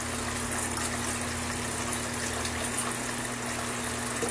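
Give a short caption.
Brastemp Vantage top-load washing machine filling: water running steadily into the machine through the detergent dispenser, over a steady low hum.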